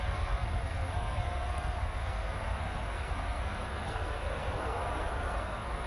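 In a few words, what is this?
jet aircraft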